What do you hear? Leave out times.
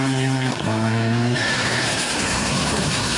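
Rally cars, among them a Subaru Impreza and a Mitsubishi Lancer Evolution with turbocharged four-cylinder engines, taken one after another through a gravel corner at race pace: each engine revs hard, its pitch climbing and dropping through quick gear changes and off-throttle lifts.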